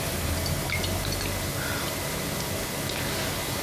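A few faint clicks and taps from a drinking glass of salt water being handled, over low steady room hiss.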